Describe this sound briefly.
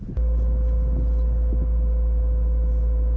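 Snowmobile (Ski-Doo Skandic 900 ACE) running over snow.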